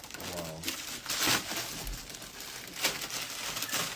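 Crinkling and rustling of gift packaging and wrapping being handled, in a few short noisy bursts.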